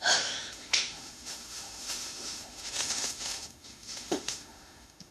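Thin clear plastic glove crinkling and rustling as it is worked onto a hand, in a run of irregular rustles with a few sharp clicks.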